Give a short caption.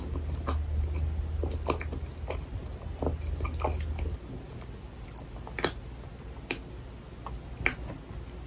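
Close-miked chewing of frozen milk-cream bread: soft mouth clicks and smacks at an irregular pace.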